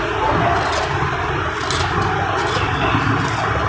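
Hand vegetable peeler with a serrated blade scraping the skin off a fresh garmar (coleus) root, in repeated short strokes.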